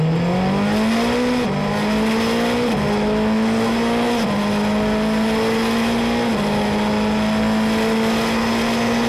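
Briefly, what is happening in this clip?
Onboard sound of a Formula Renault 2.0 car's 2.0-litre four-cylinder engine at race pace.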